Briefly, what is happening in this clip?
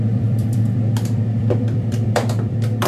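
A steady low hum from a kitchen appliance runs throughout.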